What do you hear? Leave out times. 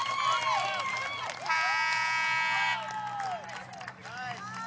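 Players and spectators cheering and shouting in high voices just after a goal in a girls' soccer match.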